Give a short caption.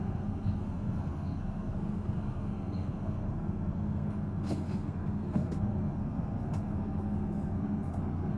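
Cabin sound of a 2005 Isuzu Erga PJ-LV234N1 route bus, its six-cylinder diesel idling steadily, with a few faint clicks.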